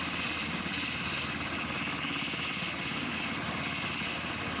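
Australian Army Black Hawk helicopters running on the ground: a loud, steady turbine whine over the fast, even beat of the rotor blades.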